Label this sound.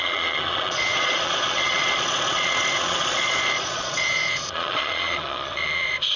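RC truck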